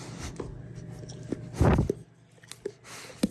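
A dog's muzzle bumping and rubbing against a phone's microphone: one loud thump about one and a half seconds in, then a moment of near silence and scattered small clicks and rustles, over a steady low hum.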